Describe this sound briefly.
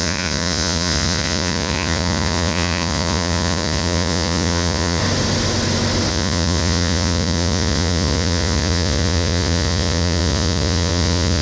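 A Cessna 206's six-cylinder piston engine and propeller droning steadily, heard from inside the cabin during the landing approach and touchdown.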